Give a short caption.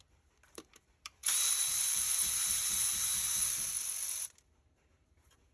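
Cordless electric ratchet spinning out 10 mm-head screws.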